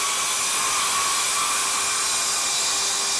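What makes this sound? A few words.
circular saw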